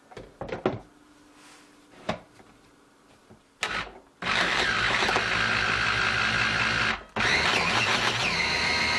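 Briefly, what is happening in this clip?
Electric mini food chopper: a few hard plastic knocks as the motor unit is set on the bowl.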